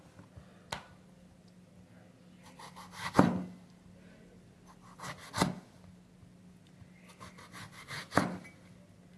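Kitchen knife slicing through a round eggplant into thick rounds. Each cut rasps through the flesh and ends in a knock of the blade on a plastic cutting board, three times about two and a half seconds apart.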